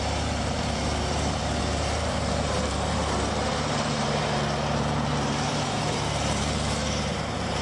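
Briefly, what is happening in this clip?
Case 1845C skid steer loader's diesel engine idling steadily.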